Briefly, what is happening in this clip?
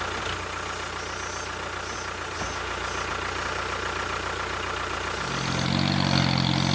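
Tractor engine running steadily.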